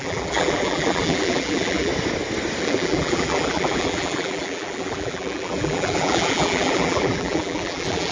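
Small waves washing over shoreline rocks, with wind buffeting the microphone; the rush swells and eases in surges.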